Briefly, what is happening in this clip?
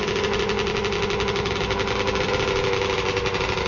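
Ski-Doo twin-track race sled's two-stroke engine running with a fast, rough firing.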